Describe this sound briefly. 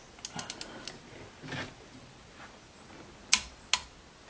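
Sharp metallic clicks and clinks of a torque wrench and socket on the injector clamp bolt of a Mercedes OM642 diesel as the bolt is run down to 60 inch-pounds, the first stage before a further angle turn. The clicks are scattered.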